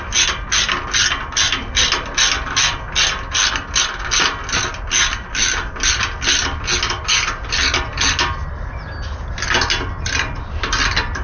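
Hand ratchet wrench clicking in a steady rhythm, about three clicks a second, with a short pause about nine seconds in before the clicking resumes less evenly.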